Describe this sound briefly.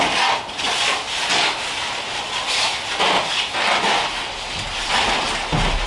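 Rafter vent baffle being pushed and slid into place between wooden roof rafters, rubbing and scraping against the wood and sheathing, with irregular knocks and a few dull thumps.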